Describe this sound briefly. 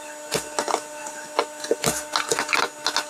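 Small sharp clicks and taps at irregular intervals from metal tweezers and a small circuit board being handled on a work surface, as tiny surface-mount LEDs are placed and soldered. A faint steady hum runs underneath.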